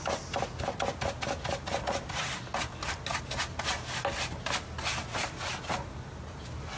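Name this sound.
paintbrush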